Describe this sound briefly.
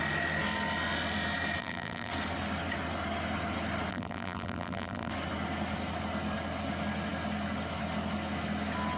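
Double-axis, four-knife wood lathe running, its knives cutting a turning wooden spindle: a steady machine hum under a dense cutting noise.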